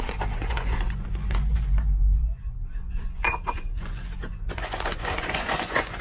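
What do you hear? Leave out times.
Plastic packaging being torn open and crinkled, in several long rustling bursts with a couple of sharp clicks.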